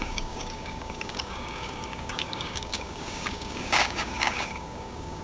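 A person quietly chewing a mouthful of tender curry goat, with a few soft clicks and scrapes about two-thirds of the way through as a plastic fork works in a styrofoam takeout container.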